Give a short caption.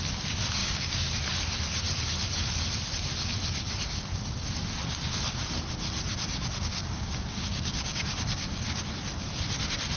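Dry broom sedge grass rubbed and twisted between the hands, a steady rustling hiss as the fibers break down into fine tinder.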